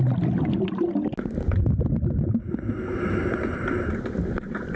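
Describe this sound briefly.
Underwater sound picked up through a camera's waterproof housing: a constant crackle of sharp clicks over low, gurgling rumbles of moving water that swell several times.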